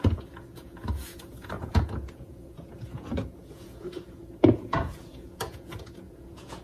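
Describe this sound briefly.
Light plastic clicks and knocks as the clear plastic bean hopper of a Bodum Bistro electric burr grinder is handled and fitted onto the grinder body, irregular.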